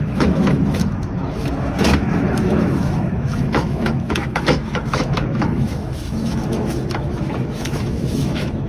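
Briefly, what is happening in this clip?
Plastic cooling fan shroud being twisted and worked free of a Honda Civic's radiator: irregular knocks, clicks and scraping of hard plastic, some in quick runs, over a steady low hum in the background.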